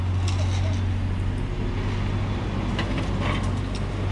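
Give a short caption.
Hyundai 55 wheeled excavator's diesel engine running steadily with a low hum. Scattered short clicks and knocks sound over it.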